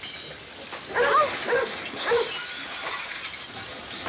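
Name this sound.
dog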